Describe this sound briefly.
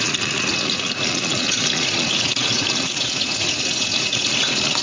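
Battered banana pieces deep-frying in hot oil in a wok.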